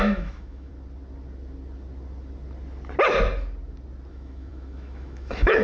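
White husky barking close to the microphone: three separate barks about two and a half seconds apart, each short and dropping in pitch.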